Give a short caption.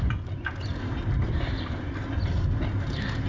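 Bicycle riding heard from a camera on the bike: a steady low wind rumble on the microphone.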